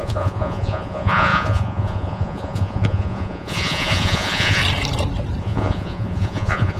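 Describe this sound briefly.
Lettuce leaves being washed by hand in a stainless steel bowl of water.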